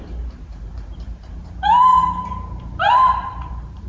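Baby monkey giving two drawn-out calls about a second apart, each rising quickly and then held at one pitch for about a second: calling for its mother.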